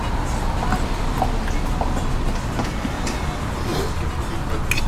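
Steady low rumble of outdoor background noise while a mouthful of taco salad is chewed. A run of light clicks and taps comes near the end as a fork works on the plate.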